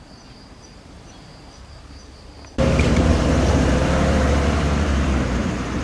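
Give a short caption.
Insects trilling steadily on one high note, with faint regular ticks.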